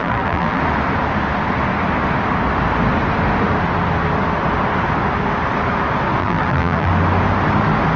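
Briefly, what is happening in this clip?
Steady urban road traffic noise, an even, unbroken rush of passing vehicles.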